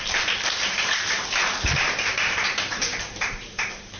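Congregation applauding, many hands clapping at once, dying away over about three and a half seconds.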